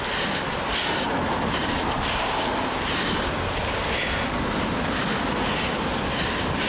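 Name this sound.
footsteps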